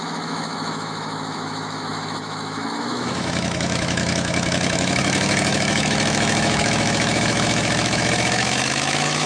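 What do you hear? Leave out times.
Wisconsin VH4D air-cooled four-cylinder gasoline engines running, heard in three separate clips.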